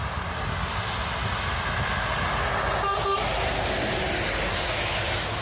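A passing truck sounds its horn in two short toots about three seconds in, over the steady hiss and rumble of motorway traffic on a wet, slushy road.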